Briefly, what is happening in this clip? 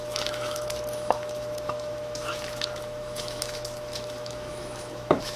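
Ground pork frying in a pan, sizzling with scattered clicks and scrapes of stirring.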